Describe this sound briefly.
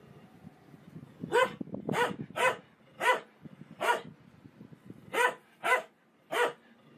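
A dog barking at a front-loading washing machine in short, sharp barks.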